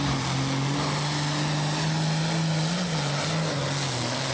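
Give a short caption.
John Deere pro field pulling tractor's engine running flat out while hauling the weight-transfer sled.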